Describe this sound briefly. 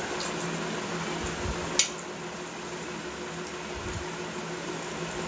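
Eating with the hands from stainless steel plates: fingers mixing and scraping rice and fish curry against the steel, with a few sharp clinks of the plates. A steady low hum runs underneath.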